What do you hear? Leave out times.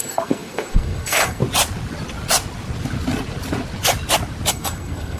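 Screwdriver and loose metal parts clinking, tapping and scraping against the rusty steel housing of an old ceiling fan motor as it is taken apart, in a string of sharp, irregular clicks.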